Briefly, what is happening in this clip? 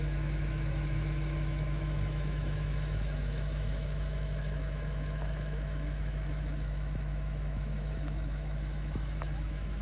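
Audi RS4's 4.2-litre FSI V8 idling steadily, a constant low hum.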